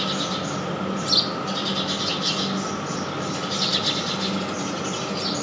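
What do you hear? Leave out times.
Small birds chirping in short repeated bursts over a steady low hum.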